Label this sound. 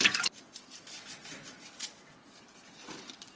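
running water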